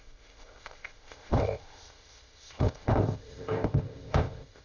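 A Chinese Type 88 Hanyang rifle being turned over on a wooden table: one sharp thunk about one and a half seconds in as it is set down, then several lighter knocks and bumps of the stock against the tabletop.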